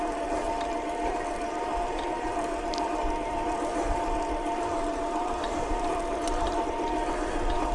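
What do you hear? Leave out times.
Electric bicycle motor whining steadily while riding.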